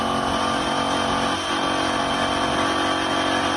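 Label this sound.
jigsaw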